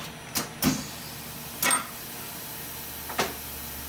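Four sharp metallic clicks and knocks from working the drill in and out of a milling machine's spindle during a tool change, over a low steady machine hum that starts about halfway through.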